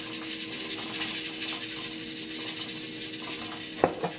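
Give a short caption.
Food preparation handling: a wooden spoon scraping mashed avocado from a ceramic bowl and spreading it on toast, with a few sharp clicks scattered through and a steady low hum underneath.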